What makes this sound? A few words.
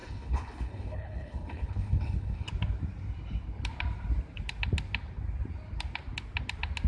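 keypad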